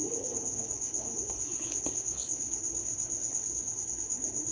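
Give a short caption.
A cricket chirping in a fast, even pulse, a thin high tone that holds steady throughout.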